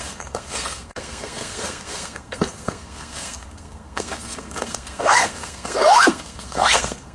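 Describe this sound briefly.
Clothes and zippered packing cubes being handled and packed into a suitcase: fabric rustling and small knocks.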